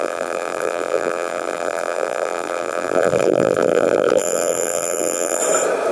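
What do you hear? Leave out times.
Scuba regulator bubbles heard underwater.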